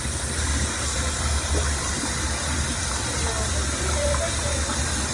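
Steady background noise: an even hiss with a low hum under it, and faint voices in the background.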